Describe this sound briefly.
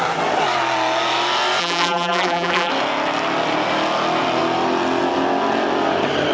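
Two Ford Mustangs racing down a drag strip at full throttle, their engines loud, the revs climbing and dropping back with each gear change.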